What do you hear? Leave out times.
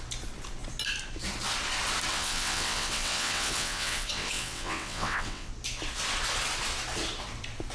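Metal spoon and fork clinking and scraping against a plate while food is cut and scooped, with a few sharp clinks.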